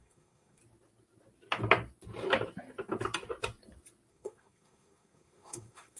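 Handling noise of a small metal rebuildable atomizer and a fine metal tool as cotton wicks are combed: light clicks and taps, with a short spell of rustling and knocking about one and a half seconds in and single clicks later.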